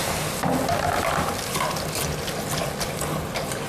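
A metal spoon stirring rice and browned spaghetti strands frying in oil in a pot, with scattered light clicks and scrapes of the spoon against the pot over a faint sizzle.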